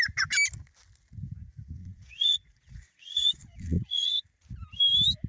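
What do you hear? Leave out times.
Young grey francolin calling.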